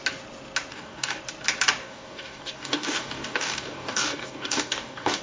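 Hand ratchet with a 7 mm socket clicking in short, uneven strokes as it drives the coolant reservoir's mounting screw; faint scattered clicks.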